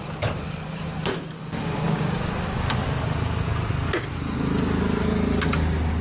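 Suzuki Raider R150 carb's small single-cylinder four-stroke engine starting up about one and a half seconds in and idling steadily, swelling slightly about four and a half seconds in. A few sharp clicks before and during, from handling the bike's latches and controls.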